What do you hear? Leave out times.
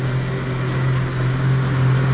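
Four-wheel drives passing one at a time on a gravel dirt track, engine and tyres on loose stones.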